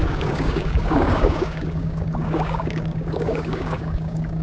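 Double-bladed kayak paddle strokes, the blades dipping and pulling through calm water in about three splashy swishes, over a steady low hum.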